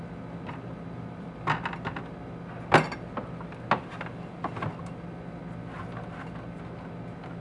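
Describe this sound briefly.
Small plastic juice bottles knocking and clacking as they are handled and set down into a plastic storage bin and onto refrigerator shelves, in scattered sharp knocks.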